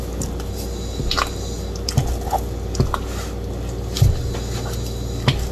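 Semolina fufu being stirred and pressed in a glass bowl with a wooden spoon: soft squishing of the thick dough, with about five short knocks scattered through.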